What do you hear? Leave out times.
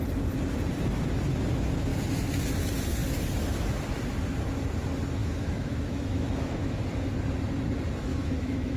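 Autorack freight train cars rolling past with a steady rumble of steel wheels on rail.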